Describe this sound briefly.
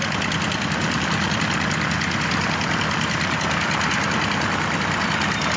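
Belgian Air Force F-16's Pratt & Whitney F100 jet engine, a loud, steady jet noise that holds an even level without rising or falling.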